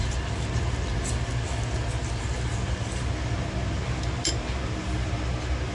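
Silicone basting brush swishing margarine across a hot nonstick frying pan, faint soft strokes over a steady low hum, with one sharp click about four seconds in.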